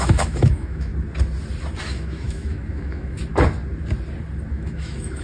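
Paperback coloring books being handled and moved on a wooden desk: soft handling sounds with a few light knocks, and one sharper knock about three seconds in.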